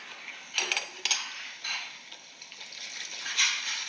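Wooden chopsticks working at a plate of wet kimchi: a few short clicks and scrapes with moist rustling as a piece is lifted.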